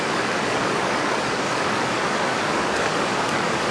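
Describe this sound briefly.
Gorge river rushing steadily over a stony bed: an even, unbroken wash of flowing water.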